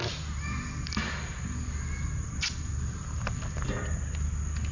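Duct tape being ripped off the roll in short, sharp tears: one right at the start, a smaller one about a second in, and another about two and a half seconds in.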